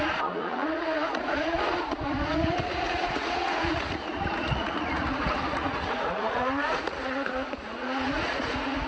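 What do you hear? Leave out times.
Audi Sport Quattro's turbocharged inline five-cylinder engine revving hard, its pitch climbing and dropping again and again as it is driven through the gears.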